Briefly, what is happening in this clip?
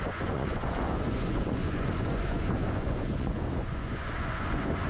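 Wolf Warrior electric scooter's dual hub motors whining.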